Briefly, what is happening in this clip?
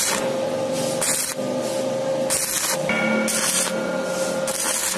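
Stick arc welding on square steel tubing, with a 2.6 mm Nikko Steel RB 32 electrode on a 900 VA Maestro welder: the arc crackles and hisses.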